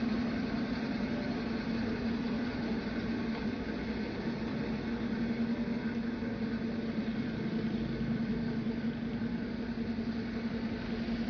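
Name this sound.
diesel locomotive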